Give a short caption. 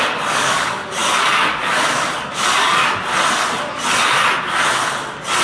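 A man breathing hard and fast in rhythm while pushing out Smith machine presses against resistance bands.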